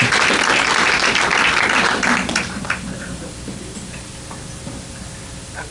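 Audience applauding, a dense patter of clapping that dies away about two and a half seconds in, leaving quiet room tone.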